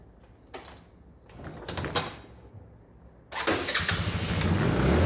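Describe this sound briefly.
A few light knocks.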